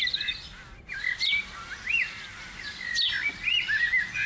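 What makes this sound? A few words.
birdsong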